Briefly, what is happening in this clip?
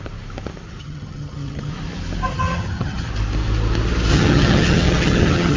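A motor vehicle passes close on a wet road.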